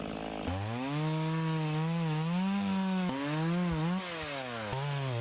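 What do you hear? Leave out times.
Stihl MS 180 two-stroke chainsaw cutting through a log, its engine note wavering as the chain bites.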